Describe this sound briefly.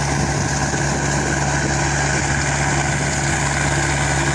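Powerscreen Chieftain 2100 tracked screening plant running, its Deutz diesel engine holding a steady speed with an unbroken mechanical hum.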